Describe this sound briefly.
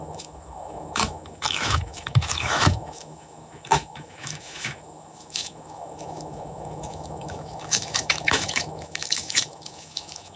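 Thick, glossy store-bought slime being scooped out of a plastic tray and squeezed and folded by hand, giving irregular sticky clicks and crackles.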